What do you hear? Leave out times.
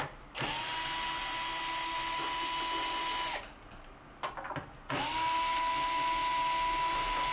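Cordless drill with a quarter-inch nut driver bit backing out the screws that hold a refrigerator freezer basket's slide rails.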